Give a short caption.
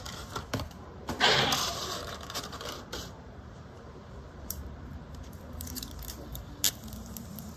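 Protective film being peeled off a clear plastic phone case in several short rasping peels, with sharp clicks and taps of hard plastic being handled in between.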